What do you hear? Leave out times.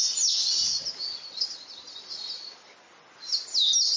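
Small birds chirping and twittering in repeated bursts of quick, high calls, with short gaps between the bursts.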